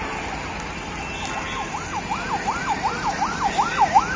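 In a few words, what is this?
siren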